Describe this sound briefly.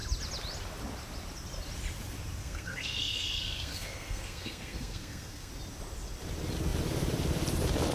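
Outdoor ambience.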